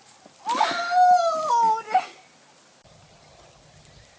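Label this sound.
horse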